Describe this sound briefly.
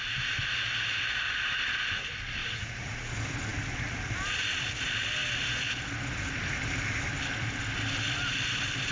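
A moving car's steady road and wind noise, picked up by a camera over the bonnet: a low rumble with a hiss above it that fades and returns a few times.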